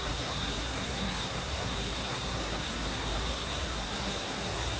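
Steady, even rushing of a shallow rocky stream, with a thin, steady high-pitched tone running over it.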